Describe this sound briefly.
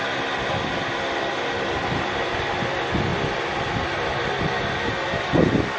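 Steady background noise of a busy indoor space: indistinct distant voices over a mechanical hum like a fan or traffic.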